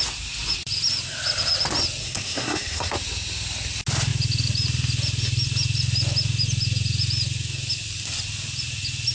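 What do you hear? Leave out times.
Rural outdoor ambience: a steady high insect drone with trains of short high chirps from insects or small birds, and scattered knocks and rustles of handling.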